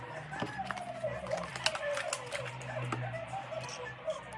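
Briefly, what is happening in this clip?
Hands handling and opening a small cardboard cosmetics box, with light ticks and taps from the card and packaging.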